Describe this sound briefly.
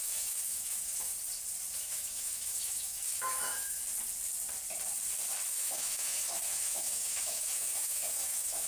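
Chopped garlic and onion sizzling in hot oil in a wok, with a steady frying hiss that starts as they are scraped in from a plate. A wooden spatula stirs them throughout, giving many short scraping strokes against the pan.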